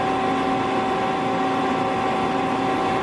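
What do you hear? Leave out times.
FEMCO BMC 110R2 CNC horizontal boring mill with a 4.3-inch spindle running under power.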